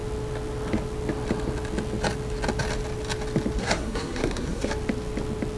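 Hobby knife blade scraping and picking at the rim of a paper speaker cone, a scatter of faint small clicks and scratches. A faint steady hum runs underneath.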